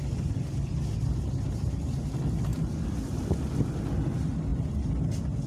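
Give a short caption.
Steady road and engine rumble heard from inside a moving car's cabin.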